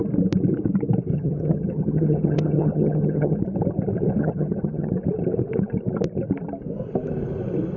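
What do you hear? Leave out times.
Underwater sound of scuba breathing: a steady low rumble of gurgling exhaled bubbles from a regulator.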